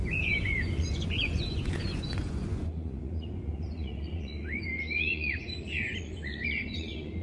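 Small birds chirping in short, quickly rising-and-falling calls, in two spells a few seconds apart, over a low steady outdoor rumble.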